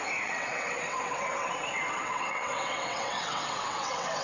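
Jungle nature ambience: a steady, even hiss with faint bird calls chirping over it.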